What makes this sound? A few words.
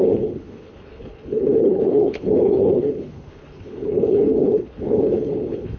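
breathing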